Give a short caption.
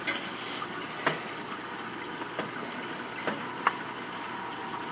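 Aquarium water churning steadily, moved by a VorTech MP40w propeller wave pump.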